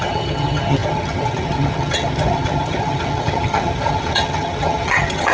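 Eating sounds: a few short clicks and taps over a steady low room hum, the clearest two coming close together near the end.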